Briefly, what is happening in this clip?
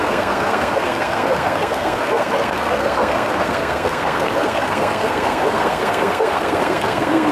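Shallow stream running steadily over rocks, a continuous rush of water.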